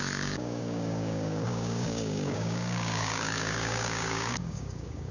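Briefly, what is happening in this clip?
A sport quad and off-road motorcycles racing past one after another, engines revving hard, the pitch climbing and dropping through gear changes as each goes by. The sound changes abruptly several times between passes.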